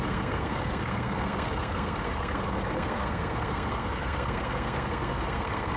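Tractor engine running steadily. It starts abruptly and cuts off suddenly near the end.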